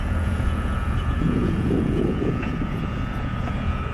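Steady drone of engines and airflow inside a passenger airliner's cabin: a low hum with a faint steady whine above it.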